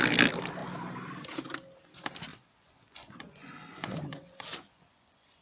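Rustling and knocking of people shifting about in an inflatable boat, with a loud rustle at the very start that fades over a couple of seconds, then scattered knocks and clicks.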